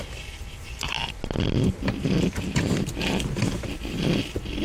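Black electrical tape being pulled off its roll and wrapped around a wiring harness: a few sharp clicks, and in between short, uneven rasping pulls as the tape peels away.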